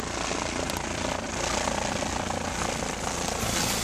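Light helicopter flying low overhead, its rotor and engine running steadily. It grows louder near the end as it comes almost directly above.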